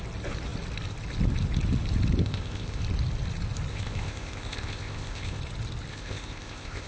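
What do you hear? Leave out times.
Outdoor pond ambience.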